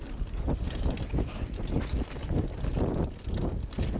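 Mountain bike rolling fast down a rough dirt trail: tyres rumbling over the ground, with the chain and frame rattling and knocking over bumps and wind buffeting the microphone.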